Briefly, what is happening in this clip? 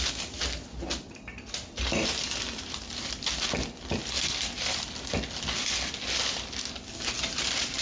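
Baking paper crinkling and rustling under a wooden rolling pin as dough is rolled out between two sheets, in repeated uneven strokes.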